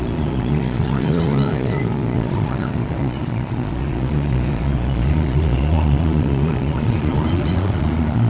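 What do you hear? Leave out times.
A steady low hum of several low tones, like a motor running.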